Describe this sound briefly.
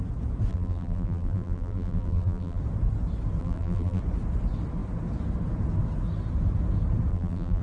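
Outdoor ambience.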